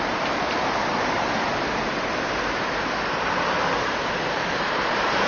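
Steady traffic noise from a busy city street: a continuous rush of passing cars.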